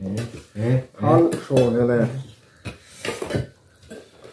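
Metal spoons clinking and scraping against stainless steel bowls and plates, with a voice talking over the first half.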